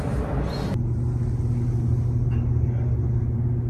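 Steady low mechanical hum. During the first second a rushing noise lies over it, then cuts off abruptly.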